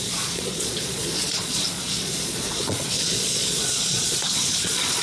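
Fingers pulling meat and skin off a whole cooked chicken: soft squishy tearing with scattered small crackles, busier in the second half.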